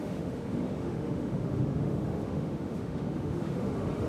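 Ocean surf washing over a rocky shore, with wind buffeting the microphone: a steady low rush.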